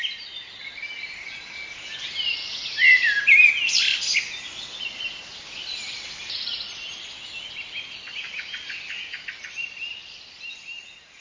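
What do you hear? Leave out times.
Birdsong.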